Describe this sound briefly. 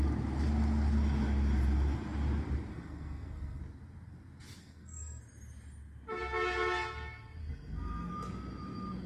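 Garbage truck engine revving up and settling back several times as it works the street.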